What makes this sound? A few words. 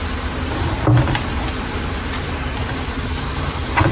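fuel tank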